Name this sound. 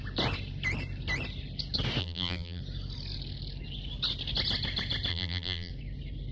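bird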